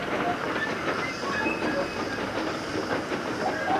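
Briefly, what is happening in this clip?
Narrow-gauge steam train running along the line: a steady dense rattle and clicking of locomotive and carriages on the track, with short high squeaks scattered through it.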